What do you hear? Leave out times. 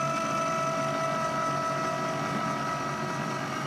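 Electric motor of a vehicle-mounted Port-A-Lift patient lift running steadily with a whine as it raises a seated person in a sling.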